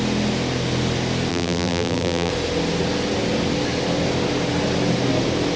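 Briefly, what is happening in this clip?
Steady low hum with an even hiss: room background noise.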